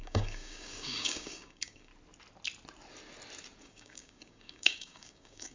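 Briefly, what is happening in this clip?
A person eating crispy fried chicken by hand.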